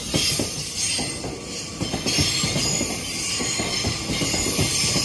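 Seoul Metro Line 2 electric train passing close by, its wheels knocking over the track in quick, irregular succession under a steady high hiss of steel wheels on rail.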